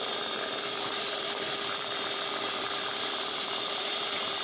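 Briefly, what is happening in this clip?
Electric hand mixer running at one steady speed, its beaters whisking eggs and sugar in a bowl, with a steady motor whine.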